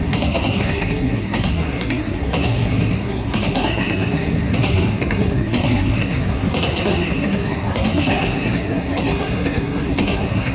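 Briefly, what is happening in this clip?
Double-stack intermodal freight train's well cars rolling past at speed.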